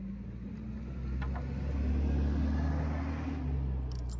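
A vehicle's engine passing close by, getting louder to a peak about halfway through and then fading away. A rapid clicking starts near the end.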